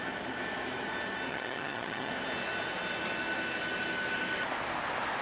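Jet aircraft noise: a steady rush with several high, steady whining tones. About four and a half seconds in, the whine cuts off abruptly and the steady noise of city street traffic takes over.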